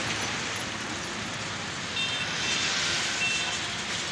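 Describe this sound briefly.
Steady road traffic noise from a busy street.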